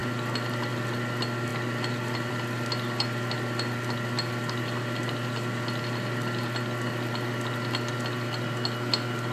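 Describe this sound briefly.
Metal lathe running steadily while a tap is fed under power into the spinning steel workpiece, cutting internal threads. A steady hum with a few constant tones, and light scattered ticks.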